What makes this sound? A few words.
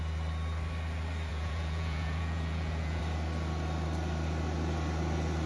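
tractor engine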